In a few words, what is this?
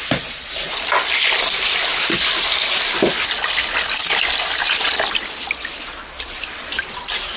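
cleaver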